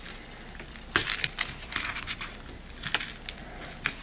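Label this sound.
silicone peeling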